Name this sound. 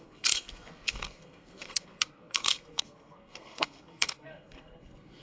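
gunshots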